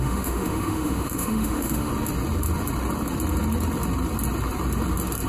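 Water heating in the lower Pyrex bowl of a 1930s Silex electric vacuum siphon coffee maker, a steady low simmering as it comes toward the boil that will push it up into the upper bowl.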